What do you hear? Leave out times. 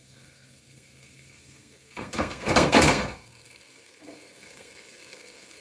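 Stainless steel cookware handled at a gas stove.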